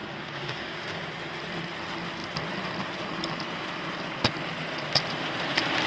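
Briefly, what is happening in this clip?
Model railway locomotive pushing a camera-carrying tender along the track.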